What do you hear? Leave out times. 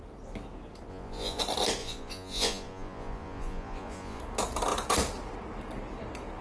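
A knife blade shaving and chipping a block of clear ice by hand: a steady run of short scraping strokes.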